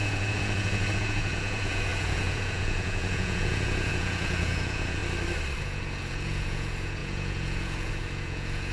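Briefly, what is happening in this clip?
Yamaha R6 600cc inline-four engine running at low road speed, its note dipping and rising several times as the throttle is closed and opened.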